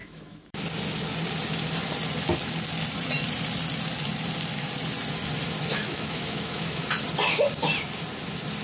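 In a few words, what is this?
grilling meat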